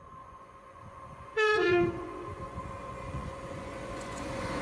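East Midlands Railway Intercity diesel multiple unit sounding its two-tone horn, a short high-then-low blast about one and a half seconds in, then the rising rumble of the train as it draws near.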